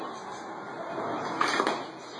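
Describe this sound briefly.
Sledgehammer blows on a brick and mortar wall being demolished: a series of sharp knocks at irregular intervals, about eight in all, some in quick pairs.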